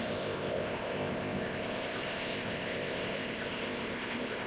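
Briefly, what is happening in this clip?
Caterpillar C7 diesel of a 2008 Ford F750 water truck running steadily as the truck moves in first gear, over the steady hiss of water jetting from its PTO-pump spray heads onto gravel.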